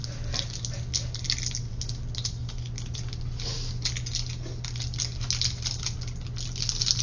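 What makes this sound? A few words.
rustling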